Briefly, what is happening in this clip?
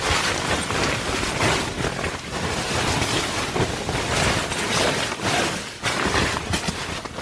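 Nylon sleeping bag and bivy sack rustling as they are handled and spread out, a continuous run of irregular swishes.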